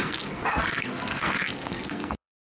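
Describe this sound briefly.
Hands squeezing and mashing cubed raw chicken breast with raw onion, spices and oil in a pan.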